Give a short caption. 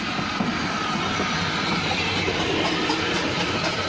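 Narrow-gauge steam locomotive No. 762 'Lyn' and its carriages running toward the listener and drawing alongside, growing steadily louder.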